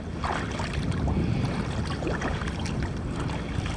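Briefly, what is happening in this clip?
Wind buffeting the microphone at the waterline, with water lapping against a kayak's hull; the low rumble swells and eases irregularly.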